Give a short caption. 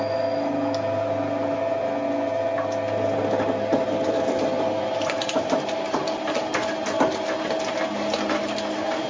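Twin-shaft shredder running with a steady motor hum and whine while its cutter discs grind and tear through a rubber band ball, with dense, irregular clicking and crackling throughout.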